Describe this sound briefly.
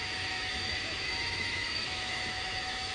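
The four Honeywell LF507 turbofan engines of an Avro RJ85 jet running steadily as it taxis: a steady whine with high and middle tones over a low rumble.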